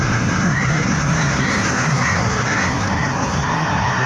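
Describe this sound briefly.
A flock of birds calling in short, repeated calls over steady background noise.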